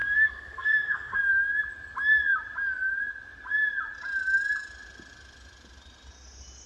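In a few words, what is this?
rushing noise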